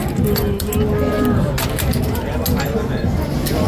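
Casino chips clicking against one another as they are picked up and stacked by hand, a series of short sharp clicks, over a background of voices.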